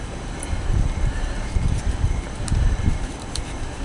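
Handling noise from a spiral-bound notebook being held and leafed through close to the microphone: irregular low bumps with a faint paper rustle and a few faint ticks.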